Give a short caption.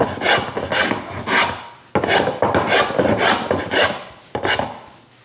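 Hand scrub plane cutting across a rough board, about a dozen quick scraping strokes in a row, taking substantial shavings to knock down a high spot. A couple of sharp wooden knocks follow.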